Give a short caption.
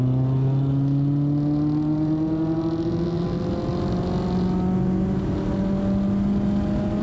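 Tuned turbocharged Ford Fiesta ST engine heard from inside the cabin under hard acceleration.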